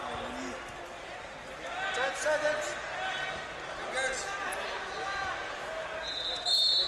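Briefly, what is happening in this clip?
Busy wrestling-tournament hall ambience: many overlapping voices and shouts echoing in a large hall.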